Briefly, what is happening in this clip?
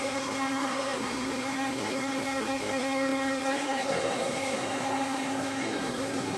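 Motorised forklift battery changer running: a steady electric-motor hum with several held tones.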